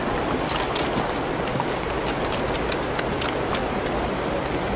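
Shallow river running steadily over gravel, with scattered faint ticks.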